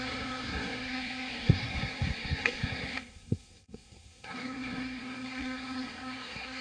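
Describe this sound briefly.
Small electric motor of an automatic chicken coop door unit running with a steady hum as it winds the door string.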